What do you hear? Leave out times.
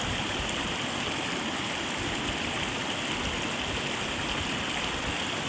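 Mountain stream flowing steadily: a constant, unbroken rush of water.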